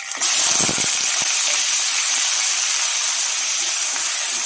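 Coarsely chopped onion hitting hot mustard oil in a kadhai: a sudden loud sizzle that settles into steady frying, easing off slightly toward the end, with a few low knocks about a second in.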